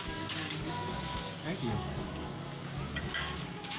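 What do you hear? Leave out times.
Food sizzling on a steel teppanyaki griddle, with frequent short scrapes and clicks of a metal spatula against the plate.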